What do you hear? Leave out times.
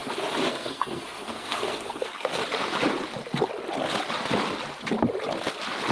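Water in a shallow stream splashing and sloshing over and over in quick, uneven strokes, as it is stirred, scooped or waded through while fishing.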